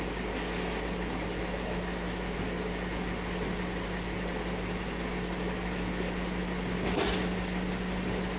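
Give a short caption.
A self-loading platform truck's engine and hydraulics running with a steady hum.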